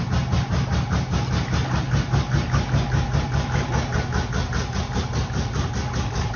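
A small engine running steadily at a slow idle, with an even chugging beat of about six pulses a second.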